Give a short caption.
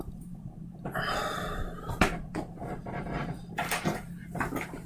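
Handling sounds of a Surface Pro 4 tablet and its keyboard cover being moved and set up on a desk: scattered knocks and taps.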